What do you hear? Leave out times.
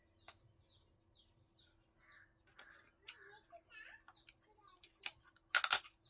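Close-up eating sounds as a mutton bone is worked for its marrow.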